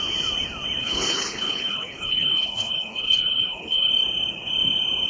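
Crickets trilling at night in a steady, pulsing high-pitched chorus, faint. A quick run of faint falling chirps sounds in the first second and a half.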